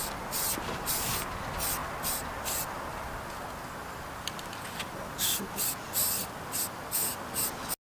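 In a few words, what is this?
spray can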